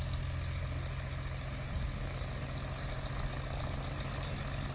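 Small high-wing tailwheel airplane taxiing, its piston engine running steadily.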